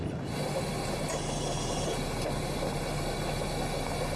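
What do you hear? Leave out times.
Steady background hiss with a low, even hum, broken by a few faint short taps.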